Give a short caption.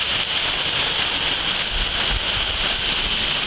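Heavy rain pouring down steadily in a thunderstorm, a dense unbroken hiss.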